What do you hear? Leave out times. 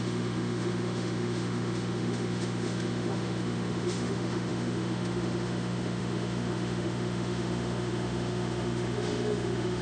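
Water pouring and splashing steadily into an aquarium tank from the filter return, over a steady low electrical hum.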